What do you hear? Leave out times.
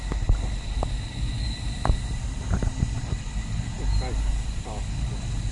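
Distant four-wheel-drive engine running low and steady as the vehicle crawls over creek-bed rocks, with occasional knocks and clicks. A steady high insect drone runs over it, and faint voices come in briefly a few times.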